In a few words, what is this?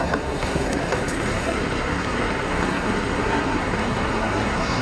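handling noise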